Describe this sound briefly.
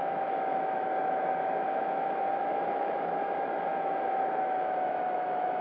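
Electric brushless motor and propeller of an RC warbird, heard from on board in flight: a steady whine at constant throttle over the rush of airflow.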